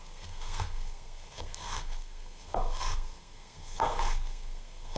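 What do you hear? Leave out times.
Chef's knife shaving and chopping a block of white chocolate on a wooden cutting board: scraping strokes as the blade shaves the block.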